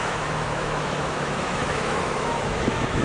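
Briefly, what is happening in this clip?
Steady wind rumble on the microphone over the wash of the sea.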